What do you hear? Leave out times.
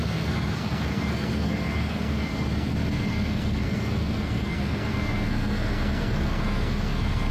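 Engine of road-construction machinery running steadily, with a reversing alarm beeping at intervals, over the steady hiss of rain.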